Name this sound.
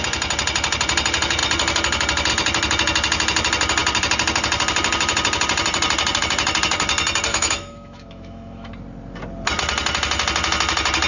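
post driver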